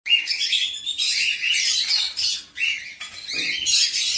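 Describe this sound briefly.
A flock of caged pet parrots, cockatiels and lovebirds, chirping and squawking many at once in a dense, continuous chatter, keyed up at feeding time.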